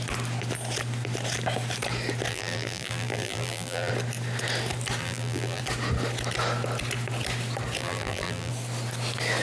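Hoof knife scraping across a horse's sole in many short, irregular strokes, paring off dead, chalky sole to smooth it, over a steady low hum.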